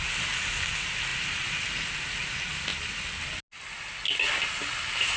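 Chopped meat and offal sizzling steadily in a metal wok over a wood fire. After a brief break near the end, a metal spatula clinks and scrapes against the wok as the meat is stirred.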